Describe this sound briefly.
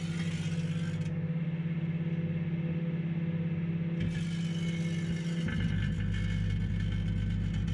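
Microwave oven running with its steady electrical hum while a butane lighter burns inside it.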